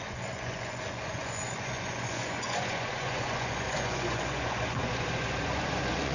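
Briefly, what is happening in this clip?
Automated side-loading garbage truck working a curbside cart: its engine runs throughout, with air-brake hiss and several sharp knocks and clunks as the hydraulic arm grabs, lifts and tips the wheeled bin.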